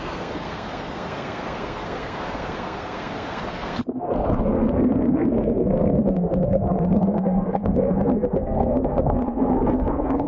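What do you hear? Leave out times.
Rushing river water.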